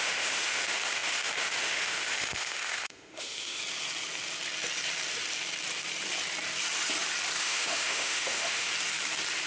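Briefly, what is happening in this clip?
Onion, curry leaves and ginger garlic paste frying in hot oil in a nonstick pan, a steady sizzle.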